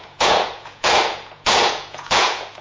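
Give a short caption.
Estwing axe chopping into pine boards.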